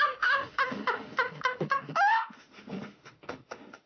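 Hard laughter in rapid, high-pitched pulses, about four a second, growing fainter and sparser over the last couple of seconds.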